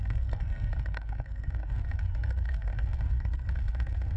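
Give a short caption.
Steady wind and road rumble on the microphone of a handlebar-mounted GoPro on a moving cyclocross bike, a dense low rumble with a hiss over it.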